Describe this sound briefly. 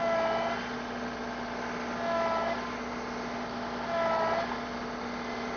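John Deere 2038R compact tractor's three-cylinder diesel engine running steadily as the front-end loader bucket is worked.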